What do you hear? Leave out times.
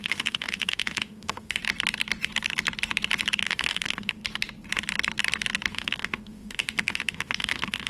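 Continuous typing on a Cake60 mechanical keyboard with lubed and filmed Gateron KS3 Yellow linear switches, a half FR4 plate and ePBT PBT keycaps.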